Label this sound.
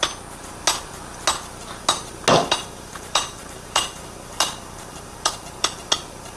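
hammer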